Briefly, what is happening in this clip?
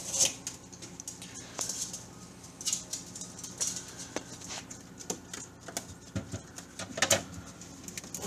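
Pet skunks' claws scrabbling and clicking on a refrigerator's plastic drawers and shelves as they climb at the open fridge, in irregular bursts of sharp taps and scratches over a steady low hum.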